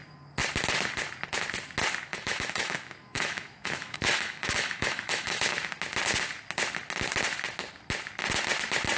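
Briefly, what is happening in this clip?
Cracker Barrel ground firework going off: a rapid, irregular crackling of sharp little pops, coming in dense runs with brief lulls between them.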